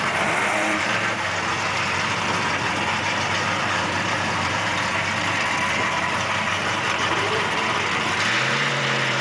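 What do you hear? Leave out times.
Drag race car engines at the starting line, loud.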